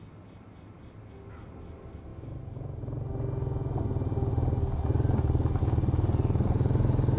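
Motorcycle engine running as the bike rides along, growing louder about two and a half seconds in and then holding steady.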